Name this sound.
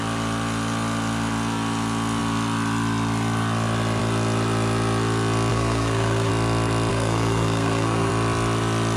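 air compressor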